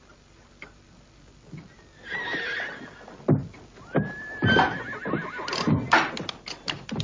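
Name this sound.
horse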